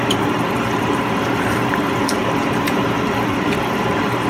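Pot of broth simmering on the stove: a steady hiss, with a few faint ticks.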